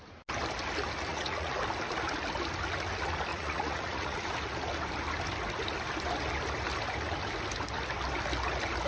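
Shallow stream running over a stony bed, a steady rushing, babbling water sound that starts abruptly about half a second in.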